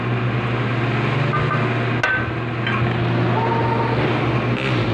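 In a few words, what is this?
traffic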